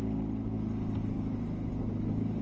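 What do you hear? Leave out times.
Outboard motor of an inflatable safety boat under way.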